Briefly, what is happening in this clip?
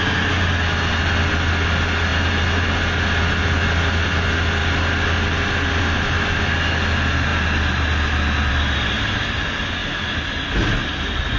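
Rotax 912 iS Sport flat-four aircraft engine heard from inside the cockpit, being throttled back in steps on approach.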